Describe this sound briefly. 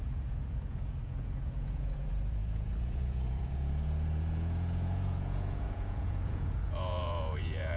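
Alfa Romeo Alfetta engine heard from inside the cabin while driving.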